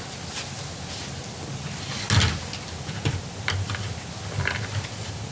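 Stiff photo boards being set up on a table: one sharp knock about two seconds in, then a few lighter taps and handling noises.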